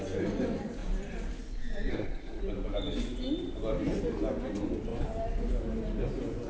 Centre, Ottignies-Louvain-la-Neuve, Belgique - The station
In the train station main corridor, people are discussing early in the morning. Everybody is weary !